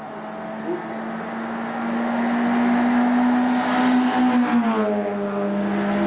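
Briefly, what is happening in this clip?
Several modified race cars passing at speed, one after another. Their engines run hard, and the engine pitch climbs and drops repeatedly as they shift and go by.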